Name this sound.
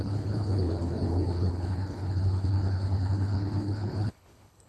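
wind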